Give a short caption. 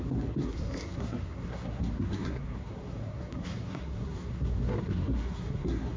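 A marker writing on a whiteboard: irregular taps and short scratching strokes as words are written out, over a steady low background rumble.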